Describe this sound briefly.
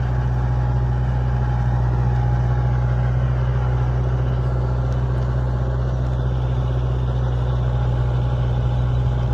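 Kubota MU4501 tractor's four-cylinder diesel engine running steadily under heavy load, driving an 8-foot PTO rotavator while pulling a disc harrow behind it. A constant deep drone with no change in pitch.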